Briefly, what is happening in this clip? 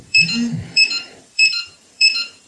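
RC transmitter beeping while it pairs with the model car's receiver.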